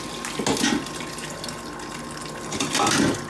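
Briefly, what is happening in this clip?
Hot beef bone broth pouring and dripping through a metal mesh strainer as boiled bones and vegetables slide out of a stainless steel pot into it.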